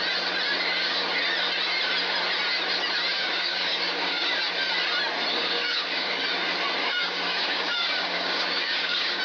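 A big flock of seabirds calling continuously, a dense chatter of many overlapping squawks, over a steady low hum of the boat's machinery.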